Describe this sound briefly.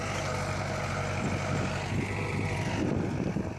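İşbora tractor engine running steadily under load while pulling a mouldboard plough through dry sod.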